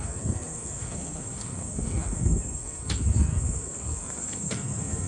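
Steady high-pitched chorus of insects in the bush, with a low rumble and a few faint clicks beneath it.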